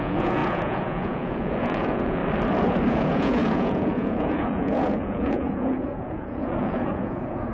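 Loud jet noise from an F-16 fighter's single turbofan engine as it banks overhead, swelling around three seconds in and easing off near the end.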